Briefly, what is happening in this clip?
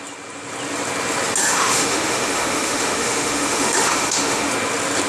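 A steel spoon stirring grated coconut cooking in milk in a granite-coated non-stick frying pan, with about five sharp scrapes against the pan over a steady sizzle from the simmering mixture.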